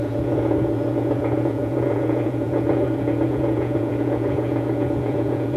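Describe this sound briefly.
Electric pedestal fan running at its lowest speed and oscillating, fed at reduced voltage through a single series test lamp: a steady, even low hum from the motor. Its running on one lamp at minimum speed is taken as the sign that the motor's capacitor still holds its capacitance.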